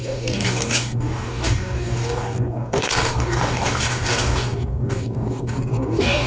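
Kitchen handling sounds: small clinks and knocks of utensils against dishes, with one sharp metallic clatter about two and a half seconds in, over a steady low hum.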